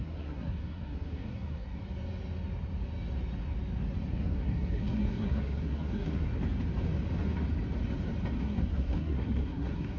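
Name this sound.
freight train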